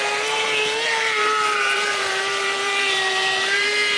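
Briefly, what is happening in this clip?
Ridgid thickness planer running and cutting boards, with a loud, steady motor whine.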